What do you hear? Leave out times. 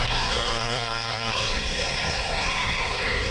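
Electric dog grooming clippers running steadily.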